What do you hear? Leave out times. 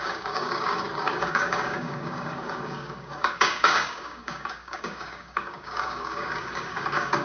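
Skateboard wheels rolling over pavement.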